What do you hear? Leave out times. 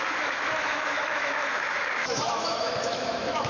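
Indoor basketball game in play: the ball bouncing on the court amid indistinct shouting voices of players and spectators, all echoing in a large hall.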